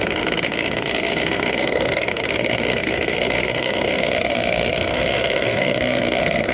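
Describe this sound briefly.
ČZ 250cc two-stroke motocross bike running hard while towing a skier, its engine pitch repeatedly rising and falling as the throttle is worked.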